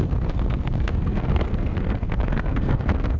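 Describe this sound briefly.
Steady wind rush buffeting the microphone of a camera on a motorcycle cruising at road speed, with a deep rumble underneath and no distinct events.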